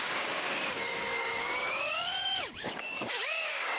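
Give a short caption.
Small FPV quadcopter's electric motors whining, heard from a camera mounted on the drone itself, the pitch sliding up and down with the throttle as it flies low and fast.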